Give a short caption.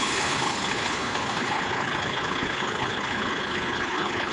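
Heavy truck diesel engine idling steadily.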